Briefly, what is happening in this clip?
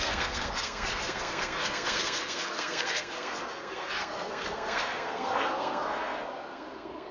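Twin jet turbines of a Skymaster A-10 Warthog scale model jet rushing past with a sweeping, phasing whoosh.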